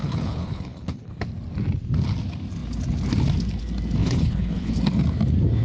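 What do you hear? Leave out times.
Skateboard wheels rolling on pavement: a loud, continuous low rumble with scattered clicks.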